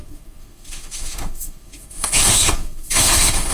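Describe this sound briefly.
Axial AX24 micro RC crawler climbing stepped rock: a thin, high electric-motor whine that comes and goes in several stretches with the throttle, over clattering and scraping of tyres and chassis on the rock.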